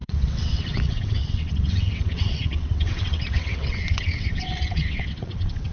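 Birds chirping in the background over a low steady rumble of outdoor noise.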